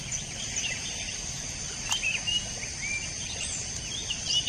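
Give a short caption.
Wild birds chirping and calling in short high notes.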